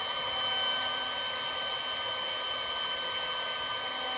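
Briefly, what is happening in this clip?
AMMA Q10 CNC router's spindle running steadily as a V-bit engraves lettering into olive wood: a constant high whine of several steady tones over the noise of cutting.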